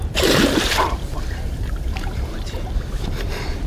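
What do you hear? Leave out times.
A hooked halibut thrashing at the water's surface.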